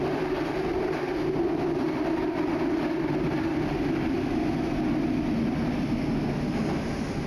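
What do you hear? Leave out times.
Nagoya Municipal Subway Meijo Line train running between stations, heard from inside the car: a steady, loud rumble of wheels and running gear in the tunnel.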